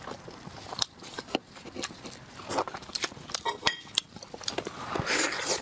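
Close-miked eating sounds: braised pork ribs in sticky sauce pulled apart by gloved hands, with the meat chewed. It comes as a run of sharp wet clicks and smacks, with a longer burst of tearing around five seconds in.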